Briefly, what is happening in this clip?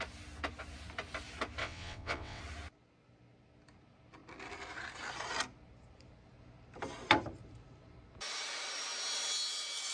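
A cloth rag rubbed in quick repeated strokes across a wooden hutch top. After a cut, a marker scratches along a ruler on a pine board.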